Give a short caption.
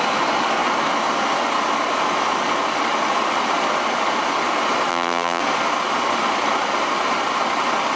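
Homemade turbocharger jet engine running, a loud steady rushing whine with many tones.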